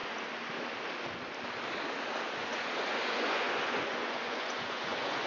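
Small waves breaking and washing onto a sandy shore, a steady surf hiss that swells a little in the middle.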